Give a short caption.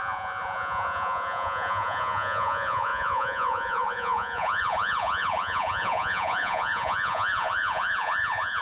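Several emergency-vehicle sirens from passing Red Cross ambulances and escort vehicles sounding together.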